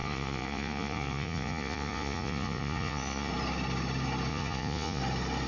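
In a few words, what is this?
tractor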